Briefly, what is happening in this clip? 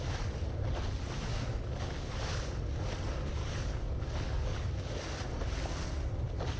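Sea-Doo jet ski running across choppy sea: heavy wind buffeting the microphone and water slapping against the hull in quick repeated hits.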